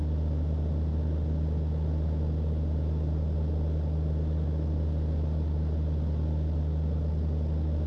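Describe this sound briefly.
Cessna 172's piston engine and propeller running steadily in cruise flight, heard inside the cabin as a loud, constant low hum.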